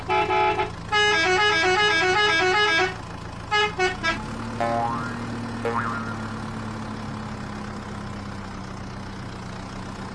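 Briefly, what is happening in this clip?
A vehicle horn honking in repeated bursts, each a rapid warbling run of tones, over a steady engine drone.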